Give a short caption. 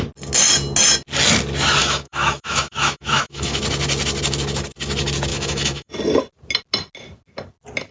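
Kitchen handling clatter and knocks.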